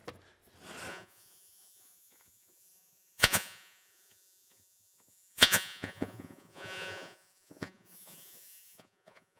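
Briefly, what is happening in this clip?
Brad nailer firing, tacking the finger joints of a drawer together.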